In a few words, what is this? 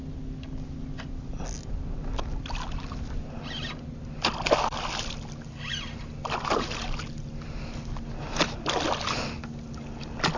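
fish splashing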